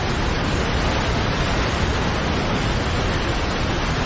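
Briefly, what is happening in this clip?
Steady, even rush of the Paulo Afonso waterfall on the São Francisco River, heavy white water pouring over rock ledges into the gorge.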